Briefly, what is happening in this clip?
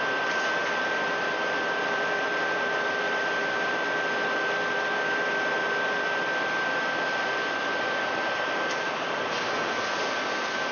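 DoAll 2608NC vertical band plate saw running under power: a steady mechanical whir from the machine, with a steady high-pitched whine throughout.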